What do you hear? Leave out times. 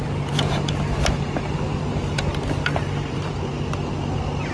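Plastic clicks from the bait boat's hand-held remote control as its buttons and sticks are handled.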